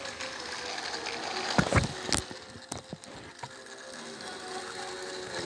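Battery-powered toy train engines running on plastic track, their small motors and gearboxes giving a steady whirring, ratcheting rattle. A few sharp knocks come about one and a half to three seconds in.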